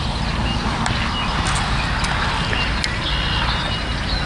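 A baitcasting reel being worked gives two sharp clicks: a small one about a second in and a much louder one about three seconds in. Wind rumbles on the microphone throughout, with faint bird chirps.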